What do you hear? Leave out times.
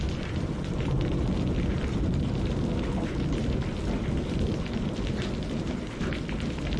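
Steady rain with rolling thunder.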